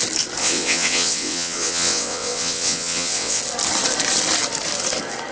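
Bubble wrap being unwrapped by hand, crinkling and rustling with many small irregular crackles.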